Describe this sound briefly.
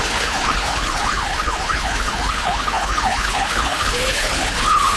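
Emergency vehicle siren over the steady hiss of rain and traffic on a wet road.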